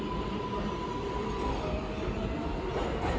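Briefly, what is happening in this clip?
R142A subway train pulling out and rolling past.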